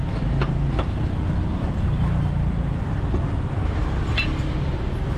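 Steady low rumble of street traffic, with a few sharp knocks scattered through it.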